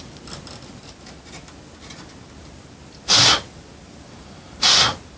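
Two short, sharp bursts of breath about a second and a half apart, close to the microphone.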